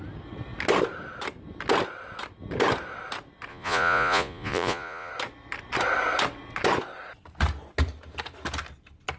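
Paslode IM350/90 cordless gas framing nailer fired over and over, about seven sharp cracks roughly a second apart, with the gun's fan whirring between several of them. The gun is still not working right, which the owner puts down to it not getting enough gas, typical of a slightly leaking red stem adapter on the gas can.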